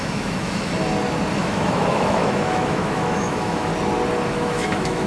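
Low steady rumble and engine drone of a freight train that has just cleared the crossing, with a few light clicks near the end.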